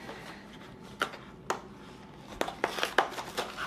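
Packaging being torn and crinkled open by hand: two sharp crackles, then a quicker run of crackling and rustling from about two and a half seconds in.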